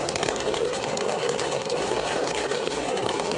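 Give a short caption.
Steady rush of wind over the microphone of a bike-mounted camera on a fast road-bike descent, loud and unbroken.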